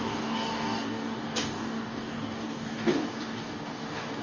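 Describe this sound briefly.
Shinohara 52 offset printing press humming steadily while its printing plate is fitted, with scattered clicks and knocks as the metal plate is handled and clamped.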